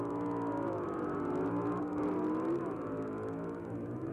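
Drag racing cars' engines at full throttle, launching off the line and accelerating down the strip, the engine pitch climbing and then dropping a little under three seconds in.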